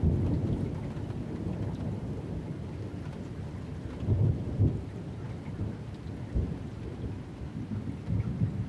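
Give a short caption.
Thunderstorm downpour.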